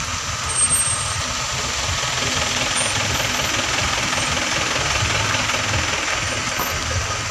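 Engines of vehicles creeping past at low speed, with a Suzuki APV minivan driving by close up and its tyres rolling over a rough dirt road.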